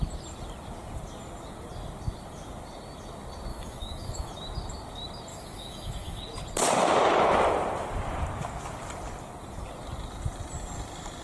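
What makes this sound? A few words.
gunshot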